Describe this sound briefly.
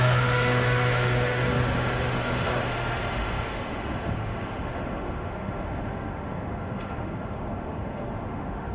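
Distant city traffic, a steady low rumble.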